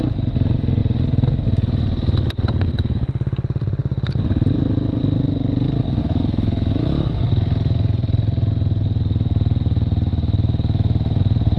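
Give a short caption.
Enduro dirt bike engine running and revving up and down as it is ridden over a rough woodland trail.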